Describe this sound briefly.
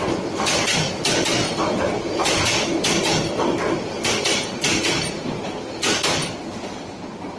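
Intercity passenger coaches passing close at speed: a steady rolling rumble with the wheels clattering over rail joints in irregular clacks.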